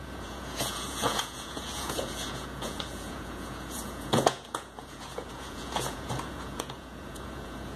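Rustling and light taps of a paperback book and loose paper sheets being handled, turned over and opened. A sharper knock about halfway through is the loudest.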